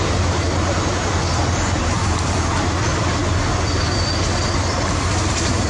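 Steady low rumbling background noise with hiss, with a faint thin whistle about three and a half seconds in.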